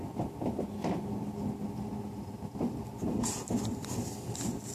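Phone-microphone handling noise: a few soft knocks and low rumbling, turning to a hissy rustle in the second half as the phone and the person holding it move.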